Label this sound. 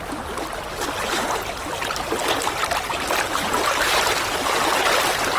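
waves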